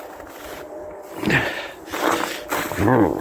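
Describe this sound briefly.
Footsteps on icy, snow-dusted pavement.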